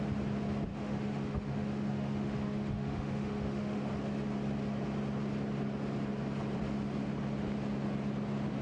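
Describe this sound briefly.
Boat motor running steadily under way, heard from on board, a constant hum over the rush of wind and water.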